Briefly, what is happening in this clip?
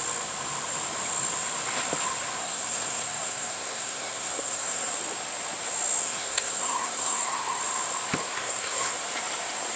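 Insects chirring in a steady high-pitched drone, with a fainter, lower hum that swells in and out now and then and a few soft clicks.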